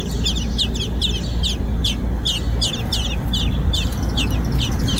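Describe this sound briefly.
American robin nestlings begging: a dense run of rapid, repeated high-pitched peeps as the parents feed them at the nest, over a low steady rumble.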